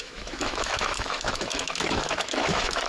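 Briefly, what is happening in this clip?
Rustling brush with scattered irregular clicks and knocks, as mountain bikes are ridden and pushed through dense raspberry bushes.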